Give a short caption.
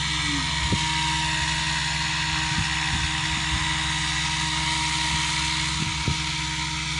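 XL Power 550 electric radio-controlled helicopter flying.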